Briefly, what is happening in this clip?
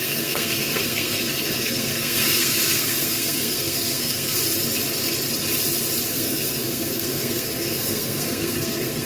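Tofu cubes frying in hot oil in a wok.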